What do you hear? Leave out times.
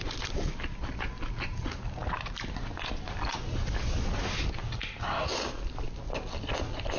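Close-miked eating of black pepper spaghetti with chopsticks: repeated slurps of noodle strands and wet chewing mouth sounds, with a few longer slurps.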